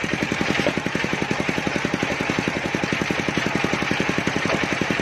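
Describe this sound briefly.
Engine-driven circular sawmill running steadily, its large blade ripping mindi (chinaberry) timber into planks: a continuous engine drone under the noise of the blade cutting through the wood.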